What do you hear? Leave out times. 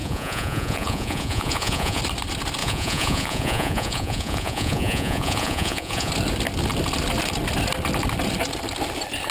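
Mountain bike clattering at speed down a rough dirt trail, heard from a GoPro on the rider: tyre and trail noise with wind rushing over the microphone and many sharp knocks as the bike hits bumps.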